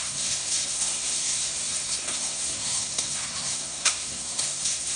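Bean sprouts and greens sizzling on a steel teppanyaki griddle while two metal spatulas scrape and tap across the plate, gathering and turning them; the sharpest tap comes about four seconds in.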